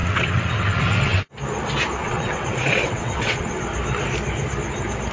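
A vehicle engine idling with a steady low hum, cut off abruptly about a second in. After that, outdoor night ambience with a continuous high, rapidly pulsing trill of crickets and a few faint clicks.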